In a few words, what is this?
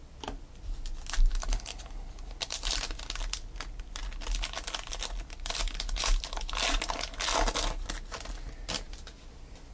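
card pack wrapper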